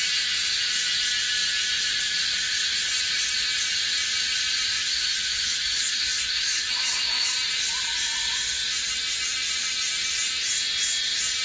五城村, Hualong Ln., Yuchi Township - Cicada sounds
Cicada sounds, Bird sounds
Zoom H2n MS+XY
Nantou County, Yuchi Township, 華龍巷43號, 8 June 2016